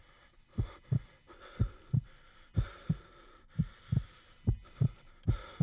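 Heartbeat sound, a low double thump (lub-dub) repeating about once a second, over a faint steady hum.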